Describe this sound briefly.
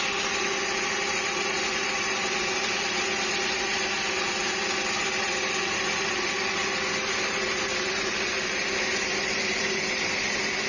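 Freshly overhauled Hyundai Elantra four-cylinder gasoline engine idling steadily and smoothly, in its first running-in after the rebuild.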